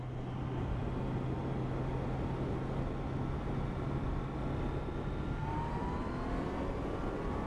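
Kawasaki Z900 inline-four engine at a steady cruise with wind rush, then accelerating from about five and a half seconds in, its pitch rising.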